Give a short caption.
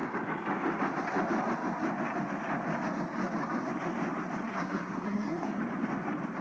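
Small industrial steam tank locomotive hauling a train of mineral wagons, its rapid exhaust beats mixed with wagons rattling along the track.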